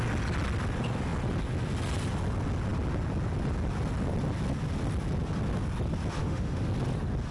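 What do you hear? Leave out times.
A car driving at speed: steady, loud low rumble of road and wind noise buffeting the microphone, with a few faint brief hisses.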